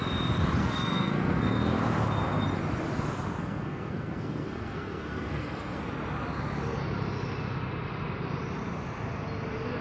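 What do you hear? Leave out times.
Outdoor background of steady road-traffic noise.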